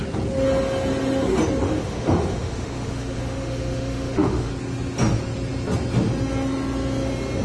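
Injection molding machine running with a steady hum of two held tones, broken by about seven sharp knocks and clunks at irregular intervals.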